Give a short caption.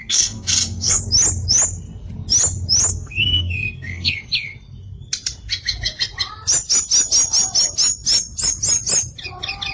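White-rumped shama singing nonstop.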